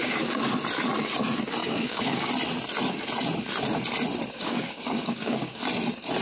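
Cow being milked by hand: streams of milk squirting into a pail in a steady rhythm of hissing swishes, about two to three a second.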